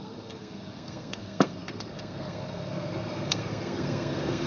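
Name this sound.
vehicle engine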